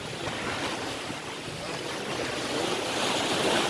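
Ocean surf washing against the jetty rocks, with wind on the microphone; the wash grows louder about three seconds in.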